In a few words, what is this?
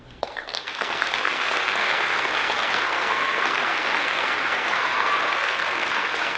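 audience applause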